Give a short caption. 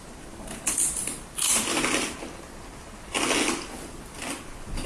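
Chewing and biting on chicken and garlic naan pizza close to the microphone: quiet, irregular short crackles and squishy mouth sounds, coming in clusters.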